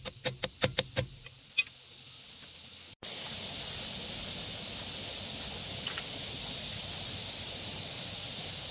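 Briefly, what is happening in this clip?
Hammer blows on a metal tool held against a truck's wheel-hub nut.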